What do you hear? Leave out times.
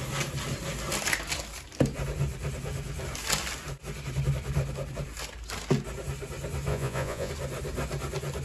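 Baren rubbed in repeated strokes over the back of printing paper on an inked woodblock, a continuous scratchy rubbing that presses the paper onto the ink to take the impression.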